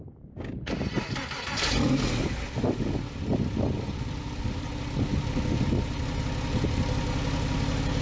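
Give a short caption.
A car door shuts.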